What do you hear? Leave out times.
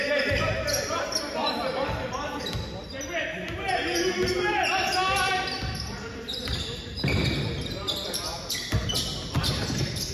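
Basketball game sounds in a large gymnasium: the ball bouncing on the hardwood floor, amid the voices of players and spectators calling out.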